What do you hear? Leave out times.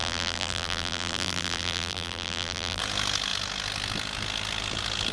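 Vintage Caterpillar D6 crawler tractor's diesel engine running loudly and steadily.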